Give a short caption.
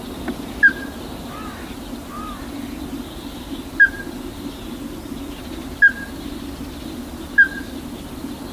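Ruddy-breasted crake calling.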